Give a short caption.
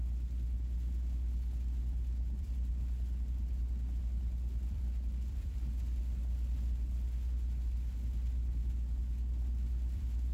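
Steady low drone of a semi truck's diesel engine and road noise at highway speed, heard from inside the cab, unchanging throughout.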